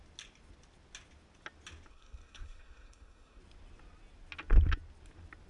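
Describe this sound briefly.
Footsteps and light clicks and rattles of gear as an airsoft player moves up to a concrete bunker.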